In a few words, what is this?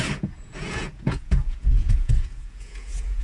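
power drill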